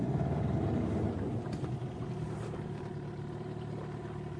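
A boat's engine running steadily with an even drone, a little louder and busier in the first second or so.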